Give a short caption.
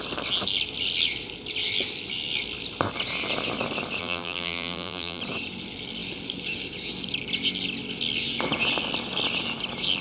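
Electric arc welding on steel reinforcing bars.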